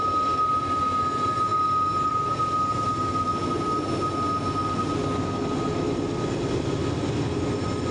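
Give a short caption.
Freight train with diesel locomotives moving away around a curve: a steady rumble of engines and wheels.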